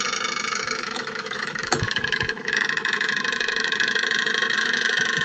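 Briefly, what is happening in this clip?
Magnetic stirrer hotplate running, spinning a stir bar in a flask of liquid: a steady motor whine of several tones.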